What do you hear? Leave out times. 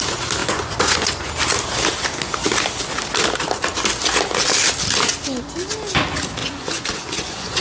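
Cardboard toy box and its plastic packaging being pulled open and handled: irregular crinkling, rustling and sharp clicks, with several louder snaps.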